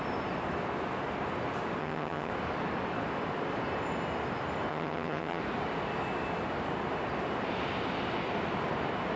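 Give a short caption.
Dense freeway traffic passing continuously: a steady wash of tyre and engine noise.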